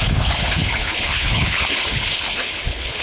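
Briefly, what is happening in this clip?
Splashing and sloshing in shallow, muddy pond water as a cast net is dragged in through the mud and a person wades.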